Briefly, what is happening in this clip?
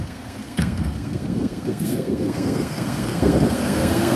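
Diesel engine of an International garbage truck with a Heil Durapack 5000 rear-loader body running at low speed, with wind buffeting the microphone.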